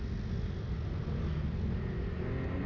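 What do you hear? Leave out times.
Side-by-side UTV's engine running under way, its note holding steady.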